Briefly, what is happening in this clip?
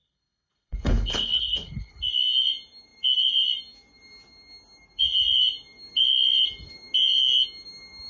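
Wheelock fire alarm horns (NS horn-strobe and AS horn, synchronized) sounding the temporal-3 evacuation pattern.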